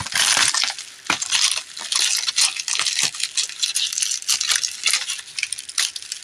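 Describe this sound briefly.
Thin plastic packaging bag crinkling and rustling as it is handled and opened, with several louder bursts of crackling.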